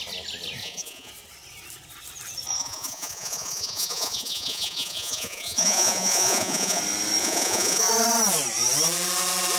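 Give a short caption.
DJI Phantom 4 quadcopter flying, its propellers giving a steady buzzing hum that slides up and down in pitch as it climbs and manoeuvres.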